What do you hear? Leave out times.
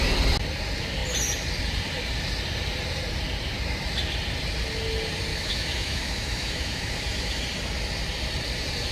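Forest lagoon ambience: a steady high insect drone over a low rumble.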